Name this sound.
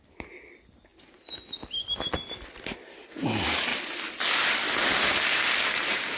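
footsteps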